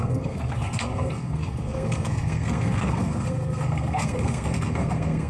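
Domestic pigeons cooing around a rooftop pigeon loft. A sharp knock comes at the start and another about three seconds in.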